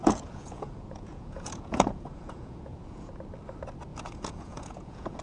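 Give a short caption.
Plastic gear clattering as ice fishing rods are lifted out of a sled's rod compartment among plastic tackle boxes: scattered sharp clicks and knocks.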